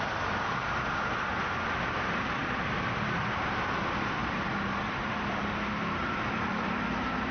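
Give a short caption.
Steady traffic noise from a toll road, with cars and coach buses passing at speed.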